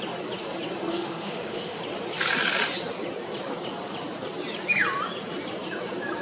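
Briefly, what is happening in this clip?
Small birds chirping and calling: many short, high-pitched chirps.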